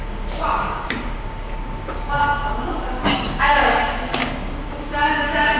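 Voices talking, with two sharp knocks about three and four seconds in.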